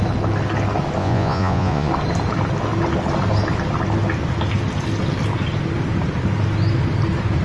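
Thick first-press coconut milk being poured into a simmering egg curry in a steel pot, the last addition before the curry is served, over a steady low hum.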